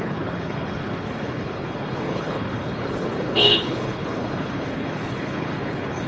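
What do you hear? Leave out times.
Dense motorbike and car traffic in slow congestion, heard from a moving motorbike: a steady drone of engines and road noise.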